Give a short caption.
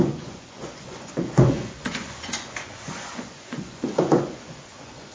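A performer moving about a stage and handling props: a few dull thumps and knocks.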